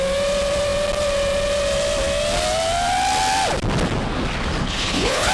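Electric motor and propeller whine of an FPV model aircraft, heard from on board. A steady high whine climbs slowly, cuts off abruptly about three and a half seconds in as the throttle drops, then swoops up and down near the end with quick throttle changes. Wind rumbles on the microphone throughout.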